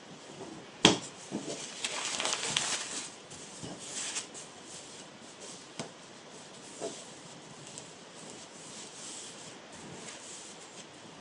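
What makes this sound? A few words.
scissors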